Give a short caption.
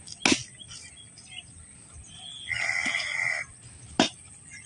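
Large knife chopping through fish onto a wooden log block.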